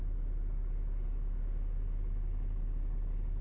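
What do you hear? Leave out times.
Steady low rumble of a London double-decker bus running, heard from inside the bus, with a few faint clicks and rattles.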